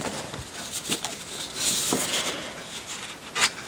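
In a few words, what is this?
paper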